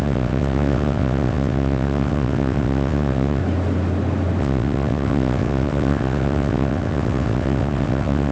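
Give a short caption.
Cabin noise of a small propeller plane in flight.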